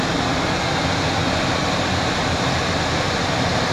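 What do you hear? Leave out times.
Steady, loud rushing noise of equipment cooling air and fans in a Boeing 737-800's powered avionics bay.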